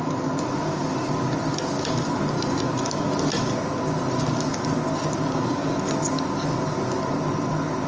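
Steady electrical-sounding room hum, with scattered faint light clicks and taps as gloved hands handle the glass burette in its wooden clamp.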